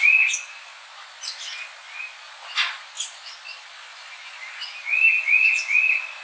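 Wild songbirds singing: one bird gives a phrase of three clear, slurred whistled notes at the start and repeats it about five seconds later, with short high chips from other birds between.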